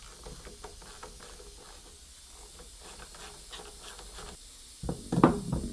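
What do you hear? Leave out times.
Hand tool working on a belt idler pulley held in a vise: faint light clicks and scrapes of metal on the pulley and bearing.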